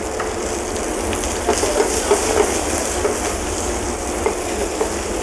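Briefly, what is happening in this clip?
Shrimp and julienned vegetables sizzling in olive oil in a sauté pan over a gas burner.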